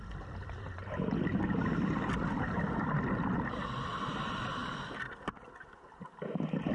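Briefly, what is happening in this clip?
Scuba regulator breathing underwater.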